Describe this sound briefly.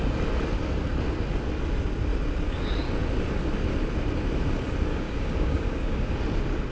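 Heavy wind rush and road noise on the microphone of a motorcycle in motion, an even low rumbling hiss with no clear engine note.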